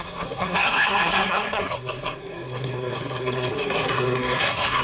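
A flock of domestic geese honking, with a cluster of calls about a second in and another at the end.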